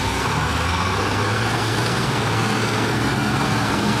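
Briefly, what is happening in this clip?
Heavy tractor diesel engines working hard through deep mud: first a Kirovets articulated tractor.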